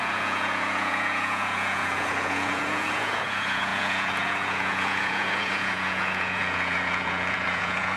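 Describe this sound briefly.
Scania 124L 420 truck's 12-litre inline-six diesel held at high revs in a burnout, with the rear drive tyres spinning on the asphalt.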